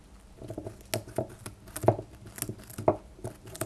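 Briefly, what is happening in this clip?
Syrian hamster gnawing and crunching a piece of raw carrot right beside the microphone.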